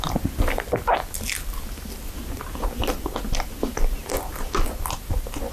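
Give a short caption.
Close-up eating sounds of a person biting and chewing desserts, with frequent irregular crunching clicks.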